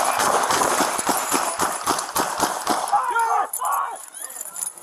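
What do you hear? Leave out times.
Several people shouting over one another.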